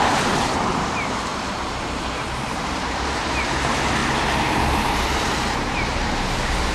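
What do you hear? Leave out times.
Street traffic: cars passing one after another, each rising and fading.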